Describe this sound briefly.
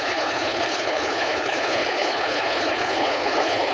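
Propeller aircraft engine droning steadily at a constant pitch.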